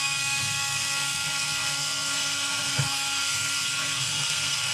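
Cordless screwdriver running at a steady high whine as it drives a screw in.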